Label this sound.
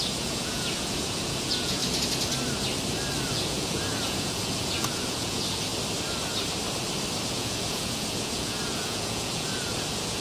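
animal calls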